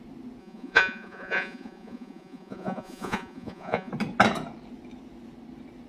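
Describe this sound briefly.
Ceramic saucers clinking against each other as they are lifted off a stack and set back down.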